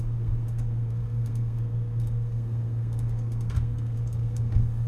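Computer mouse clicking a dozen or so times at an irregular pace, over a steady low electrical hum.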